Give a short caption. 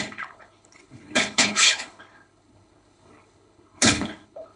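A cooking utensil knocking and scraping in a stainless steel stockpot as boiled soup vegetables are lifted out of the broth and dropped into a glass bowl.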